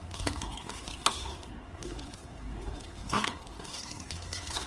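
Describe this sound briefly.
Handling noise: scattered sharp plastic clicks and short rustles as a mobile phone handset and its cardboard packaging are handled.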